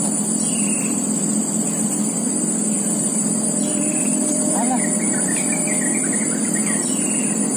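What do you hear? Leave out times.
A steady, high-pitched chorus of insects, with a few short bird chirps scattered through it over a low steady hum.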